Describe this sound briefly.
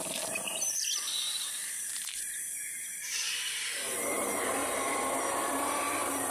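Jungle ambience for an intro.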